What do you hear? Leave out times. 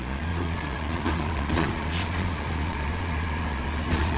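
Diesel engine of an Iveco side-loader garbage truck running as the truck moves along the street.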